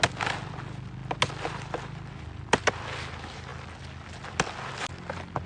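A knife chopping into a dry, crumbly papery nest: about seven sharp knocks at irregular intervals, with crackling and crumbling between them.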